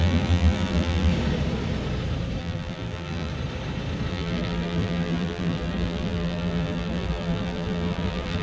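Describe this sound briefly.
Diesel engine of a loaded truck running steadily in a low gear as it creeps down a steep, rutted dirt slope.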